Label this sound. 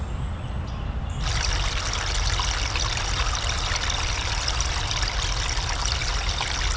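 stream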